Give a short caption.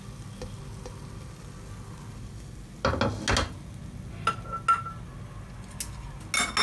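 Slotted spatula scraping and knocking against a nonstick wok as soft scrambled eggs are scooped out, in short separate bouts of scrapes and taps over a low steady background.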